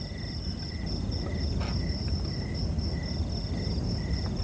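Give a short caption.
Insects chirping in quick, evenly repeated pulses at two pitches, one high and one lower, over a loud, steady low rumble, with a few scattered clicks.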